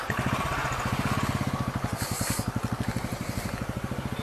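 Motorcycle engine running at low revs, a steady rapid pulse of firing strokes.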